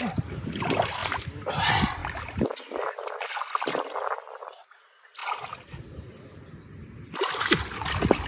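Irregular splashing and sloshing of water stirred by hands, with a quieter pause in the middle.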